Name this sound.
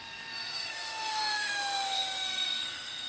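RC jet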